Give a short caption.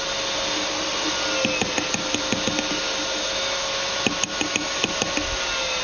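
Workshop tool noise from wooden belt pieces being hand-filed and sanded: groups of quick rasping strokes over a small power tool running steadily.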